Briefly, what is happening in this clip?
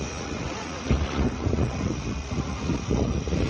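A scale RC Bell 212 model helicopter flying: its motor and rotor run loud and steady.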